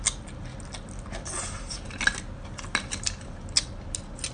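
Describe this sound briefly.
Grilled oyster half-shells clicking and scraping as the meat is picked and scooped out by hand, with scattered sharp clicks and a couple of brief hissy sounds.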